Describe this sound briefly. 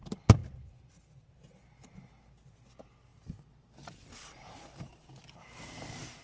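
Plastic clips and cover of a Mini R56's under-glovebox cabin filter housing clicking and clacking as they are released.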